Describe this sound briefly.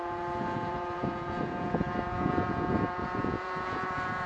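Super Tigre .51 two-stroke glow engine with a Slimline Pitts muffler, pulling an RC model plane in flight: a steady buzzing whine whose pitch slides up and down.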